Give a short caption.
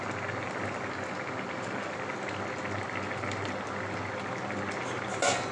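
Egg and potato curry (dimer jhol) boiling hard in a karai, a steady bubbling.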